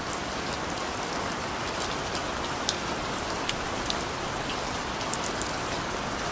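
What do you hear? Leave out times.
Heavy rain falling.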